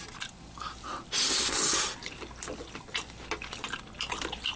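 Eating sounds: a loud slurp of noodles about one and a half seconds in, with chewing and scattered light clicks of chopsticks against plastic takeout containers.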